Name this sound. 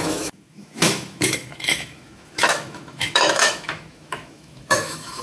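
cookware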